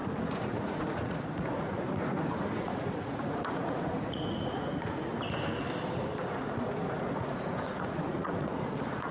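Table tennis hall ambience: a steady murmur with scattered clicks of celluloid balls on tables and bats, a few sharp ball taps close by near the end. Two brief high squeaks come in the middle.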